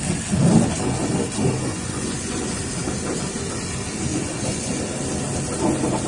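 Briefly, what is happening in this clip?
Water jetting from a pump-fed garden hose onto a car body.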